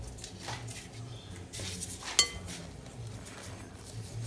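Silicone spatula stirring dry flour in a glass mixing bowl, brushing and tapping against the glass, with one sharp ringing clink of the bowl about two and a half seconds in.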